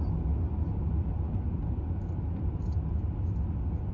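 Car driving, with a steady low rumble of road and engine noise.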